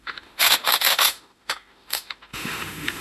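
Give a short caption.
A 5.45 mm VULKAN-M bullpup AK rifle fired without a suppressor, through its muzzle brake, with ordinary cartridges. First comes a rapid string of about six shots with a long rolling echo. Later there are two short quick strings of four or five shots each.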